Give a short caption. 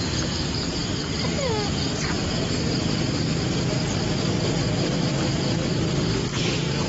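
Outdoor ambience: a steady high insect drone over a low rumbling noise.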